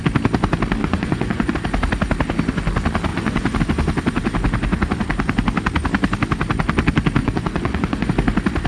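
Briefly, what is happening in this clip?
Aircraft running steadily, its sound a rapid, even beating pulse.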